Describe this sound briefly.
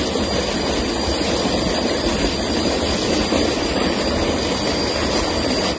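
Outdoor forest ambience with a steady high buzz, first with regular footsteps on a dirt path at a walking pace.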